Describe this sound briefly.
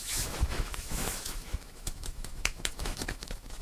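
Hands massaging a person's back and arm through a cotton T-shirt: fabric rustling and rubbing, with irregular soft thumps.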